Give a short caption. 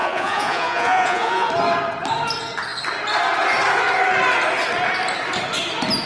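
Basketball being dribbled on a hardwood gym floor during live play, with voices of players and spectators echoing in the hall.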